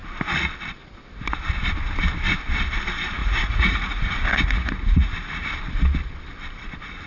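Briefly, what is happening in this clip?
Rumbling, rustling noise from a GoPro mounted on a dog's harness as the dog moves about: fur and straps rubbing against the camera case, with a few sharp knocks.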